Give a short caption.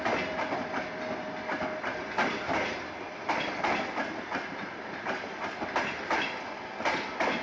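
Passenger coaches of a train passing close by, their wheels clattering over the rail joints in a steady clickety-clack.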